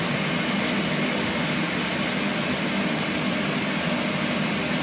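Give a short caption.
Electric inflation blower running steadily, filling a bouncy castle with air: a constant fan noise with a low hum underneath.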